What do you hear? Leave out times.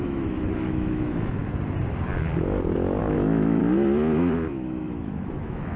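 A racing engine driven hard, its pitch climbing and dropping over and over as it is run through the gears and lifted off between pulls.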